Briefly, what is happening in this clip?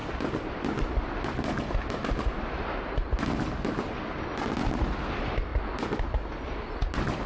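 A fireworks display going off: a rapid, irregular string of sharp bangs and pops.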